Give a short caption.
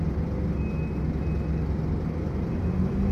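Steady engine and road rumble heard from inside a moving bus.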